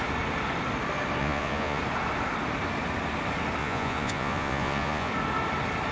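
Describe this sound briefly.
Two-tone siren of a fire brigade command van.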